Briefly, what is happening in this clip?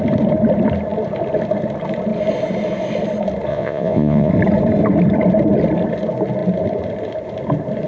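Scuba diver breathing through a regulator underwater.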